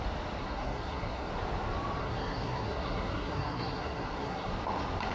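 Steady outdoor background hum at an open tennis court, with two short sharp knocks about a third of a second apart near the end.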